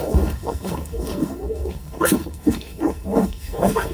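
Week-old bluetick coonhound puppies whimpering faintly, a string of short squeaks and whines, with a brief scuff about two seconds in.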